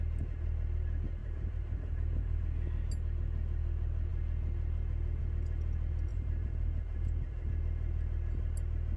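Semi-truck diesel engine idling with a steady low rumble, with a few faint clinks from the steel tire chains being fitted on the dual wheels.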